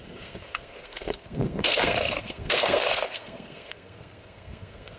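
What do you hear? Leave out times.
Four shotgun shots, each a sharp blast with a short ringing tail.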